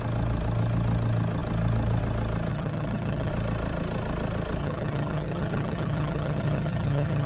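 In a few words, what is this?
diesel engine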